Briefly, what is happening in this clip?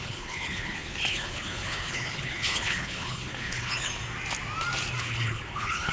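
Outdoor ambience of distant people and children's voices mixed with birds chirping, with a few short clicks.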